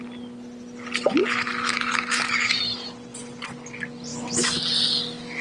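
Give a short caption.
Baitcasting reel cranking and a small topwater popper spitting and splashing across the surface on a fast retrieve, in three stretches, over a steady low hum.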